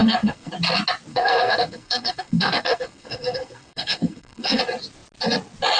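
Felt-tip sketch pen drawing lines on paper: a quick run of faint, short strokes, about two a second.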